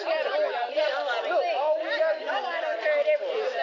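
Several people talking loudly over one another, a jumble of overlapping voices with no single clear speaker.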